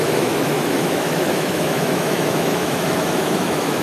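Steady rushing of a river flowing over rocks, an even noise without breaks.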